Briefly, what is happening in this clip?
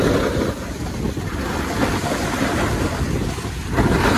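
Wind rushing over the microphone during a fast run down a groomed ski slope, with the hiss and scrape of edges carving the snow.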